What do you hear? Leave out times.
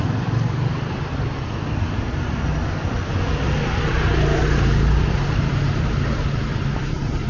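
Traffic on a busy street: the engines of passing motor vehicles run in a continuous low rumble.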